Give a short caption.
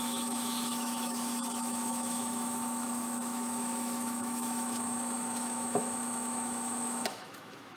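Wood lathe running at a steady speed with a constant motor whine, spinning a small turned blank.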